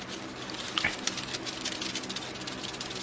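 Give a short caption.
Wire-mesh strainer being swirled and rubbed around in a bucket of wet clay slip: a continuous scratchy rubbing with a few sharper scrapes, as the lump of grit and rock inside is rolled so the clay washes out through the mesh.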